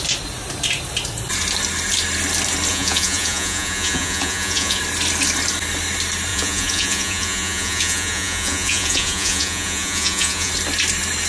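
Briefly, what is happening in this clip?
Water running from a kitchen tap into a sink, with many small clinks and knocks.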